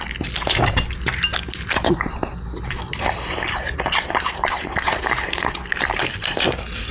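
A French Bulldog chewing and crunching apple: a steady run of irregular crunches and bites, loudest a couple of times near the end.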